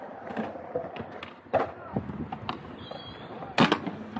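Aggressive inline skate wheels rolling on concrete, with a knock about halfway through and a loud sharp clack near the end as the skates land on the concrete ledge for a grind.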